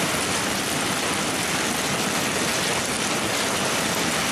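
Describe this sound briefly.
Heavy rain mixed with hail pouring down, a loud steady hiss.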